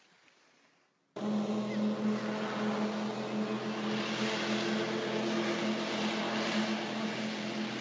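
Wing-in-ground-effect craft's propeller engine running at a steady, unchanging pitch with a rushing noise mixed in, cutting in abruptly about one and a half seconds in.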